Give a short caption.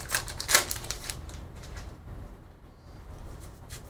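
Cardboard baseball cards sliding across one another as a stack is thumbed through by hand: soft scratchy ticks.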